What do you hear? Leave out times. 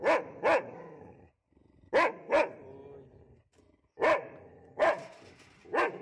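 A dog barking over and over.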